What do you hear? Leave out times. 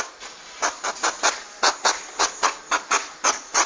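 Porcupine rattling its quills.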